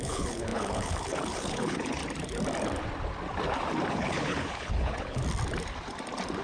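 Noise on an open boat at sea: wind and water sounds with handling bumps, and a low thump about four and a half seconds in plus another near the end.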